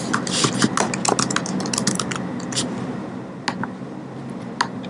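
Typing on a computer keyboard: a quick run of keystrokes for about three seconds, then two separate clicks.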